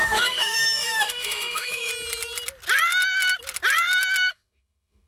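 Young women's voices squealing and crying out in long, high-pitched held notes, several voices overlapping, ending with two rising cries that cut off suddenly near the end.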